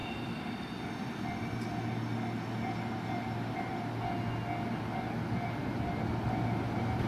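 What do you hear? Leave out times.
Tobu Tojo Line electric train running.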